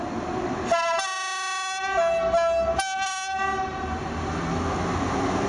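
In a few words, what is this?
train horn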